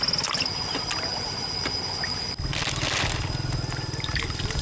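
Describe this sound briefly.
Water splashing and trickling as a push net is worked through a fish pond and fish are lifted dripping into a basin of water, with scattered short knocks. A steady high-pitched whine comes and goes behind it.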